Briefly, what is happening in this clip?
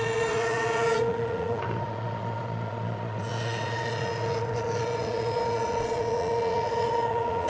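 Grizzly jointer starting up and running with a steady hum, its cutterhead planing a hard maple board in three passes. The first, longest pass is the face of the board and the later two are its edge against the fence, each a rough cutting noise over the motor.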